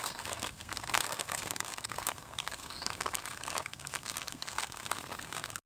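Plastic flour bag crinkling and rustling as it is handled, opened and tipped out, with many sharp crackles.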